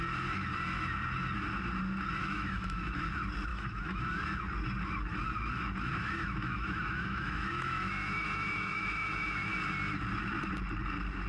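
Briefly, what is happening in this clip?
Dirt-track race car's engine running hard at racing speed, heard from inside the cockpit as a loud, continuous drone with slight rises and falls in pitch.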